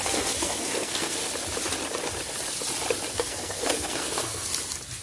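Plastic toy trucks pushed along over dry leaves, twigs and dirt: a steady rustling crackle with scattered small clicks and rattles from the loaded toys.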